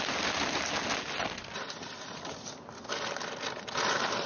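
Straw bedding rustling and crackling as bagged straw is pulled out by gloved hands and spread into a chicken coop.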